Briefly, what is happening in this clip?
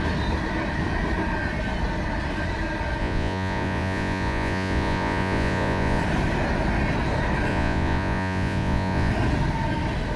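Union Pacific grain train's covered hopper cars rolling past at speed: a steady loud rumble and clatter of wheels on the rails, with faint high wheel squeal. The crossing bells ring over it.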